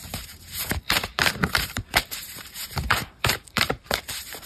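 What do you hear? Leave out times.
A deck of tarot cards being shuffled by hand: a steady run of irregular light clicks and flicks of card edges, a few of them louder snaps.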